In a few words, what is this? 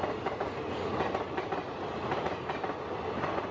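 train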